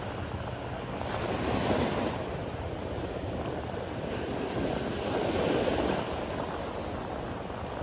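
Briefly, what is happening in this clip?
Ocean surf and wind making a steady wash that swells up several times, with a low steady engine-like hum underneath.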